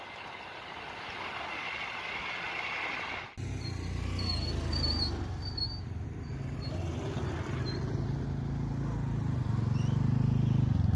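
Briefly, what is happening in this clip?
Motor scooters and motorcycles riding past one after another, their engine note rising and falling as each goes by, in several separate takes that cut in and out abruptly.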